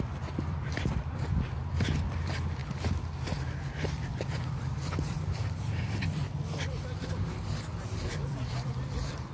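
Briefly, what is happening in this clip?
Footsteps of people walking on grass and dry dirt.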